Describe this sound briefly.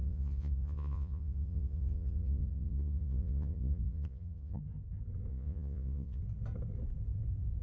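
Wind rumbling on the microphone.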